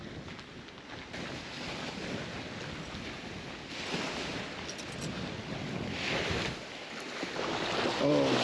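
Choppy bay waves sloshing and washing against a pier railing's footing, surging louder every couple of seconds, with wind buffeting the microphone.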